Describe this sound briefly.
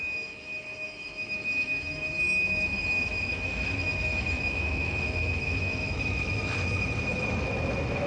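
Passenger train running.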